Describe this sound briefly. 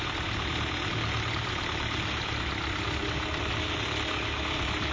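Vintage tractor engines running steadily while pulling ploughs.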